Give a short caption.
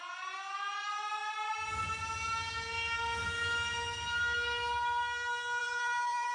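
A siren winds up in pitch, holds a steady wail.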